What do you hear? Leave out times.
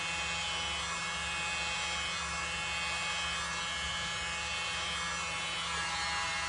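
Leaf blower with a narrow nozzle attachment running steadily, its motor whirring and air rushing out of the nozzle, blowing wet pour paint across a tile.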